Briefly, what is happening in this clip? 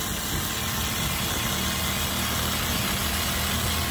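Motorcycle engine running at a steady cruising speed with wind noise on the microphone.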